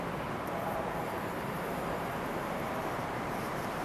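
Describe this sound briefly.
Steady rumbling hum of commuter trains at an underground station platform, with a few faint held tones over it.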